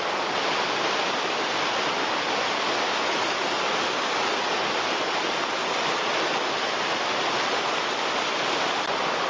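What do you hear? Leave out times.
Small waterfall cascading over boulders in a rocky creek: a steady, unbroken rush of falling water.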